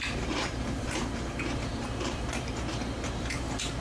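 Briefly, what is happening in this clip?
Close-up eating sounds of tteokbokki being eaten with chopsticks: irregular small clicks of the chopsticks against the tray and wet chewing and mouth smacks.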